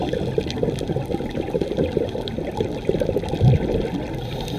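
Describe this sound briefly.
Underwater sound of a scuba dive heard through a camera housing: steady bubbling and rushing from divers' regulator breathing.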